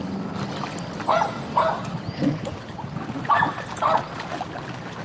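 A dog barking: short sharp barks in two pairs, about two seconds apart.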